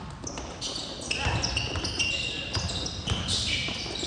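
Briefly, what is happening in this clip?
Youth basketball game in a gym hall.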